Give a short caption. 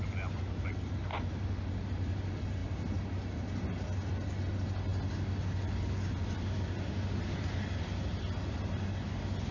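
Freight train of open hopper cars rolling past at a crossing: a steady low rumble of steel wheels on rail, with frequent irregular clicks and clanks as the wheel trucks pass over rail joints.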